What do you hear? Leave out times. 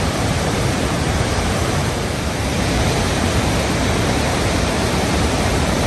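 Rhine Falls, a large river waterfall, rushing: a loud, steady wash of churning white water.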